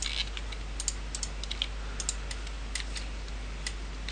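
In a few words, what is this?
mouse and keyboard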